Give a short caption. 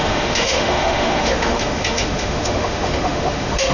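Backyard chickens clucking: a few sharp chirps.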